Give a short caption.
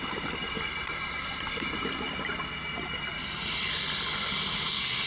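Heard underwater.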